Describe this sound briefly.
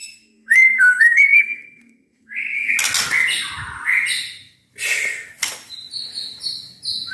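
White-rumped shama (murai batu) singing in full voice: varied phrases of clear whistles that swoop up and down, rapid trills and sharp clicks, broken by short pauses.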